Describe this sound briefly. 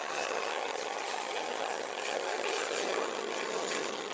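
Airbus A320's twin jet engines at takeoff power as it lifts off and climbs out.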